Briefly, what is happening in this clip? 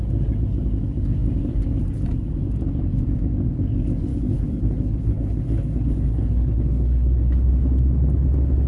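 Steady low rumble of a 2001 Saab 9-5 Aero under way, heard from inside the cabin: the engine and tyre and road noise of a car cruising down a paved mountain road.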